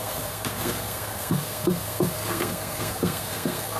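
A hand saw being set into the slots of a wooden saw till: a run of about six light wooden knocks and clunks, starting about one and a half seconds in, as the saw bumps against the till. A steady low hum sits underneath.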